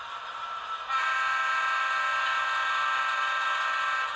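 Sound-decoder air horn of a ScaleTrains HO-scale GE C44-9W model with ESU LokSound, sounding one steady chord-like blast of about three seconds that starts about a second in and cuts off sharply. A steady lower background sound runs underneath.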